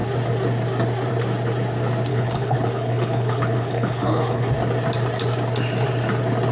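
Electric bread machine's motor running steadily as it kneads dough on its dough cycle: a constant low hum. A few light clicks and taps come from the dough being pulled off a stand mixer's dough hook.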